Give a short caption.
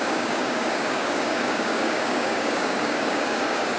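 High-pressure coolant spraying from the spindle of a Makino five-axis horizontal machining centre while it mills a titanium part: a steady rushing hiss with no clear tone or rhythm.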